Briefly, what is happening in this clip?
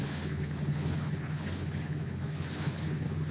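A motorboat's engine runs steadily under way, with water rushing and splashing along the hull and wind buffeting the microphone.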